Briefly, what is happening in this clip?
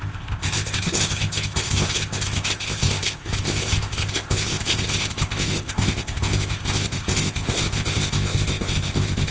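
Douglas C-47's Pratt & Whitney R-1830 Twin Wasp radial engine starting.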